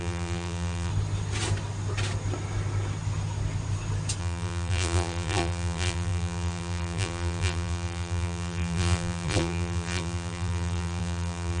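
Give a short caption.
Poppadom toasting over a lit high-output gas wok burner: a steady low hum runs under about a dozen scattered sharp crackles as the poppadom crisps and chars, four of them louder than the rest.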